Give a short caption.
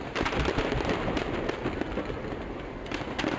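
A fireworks display.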